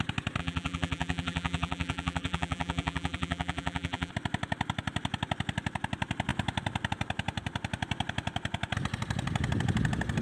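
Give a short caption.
Diesel tractor engine working hard, hauling a loaded sugarcane trolley through a waterlogged, muddy field.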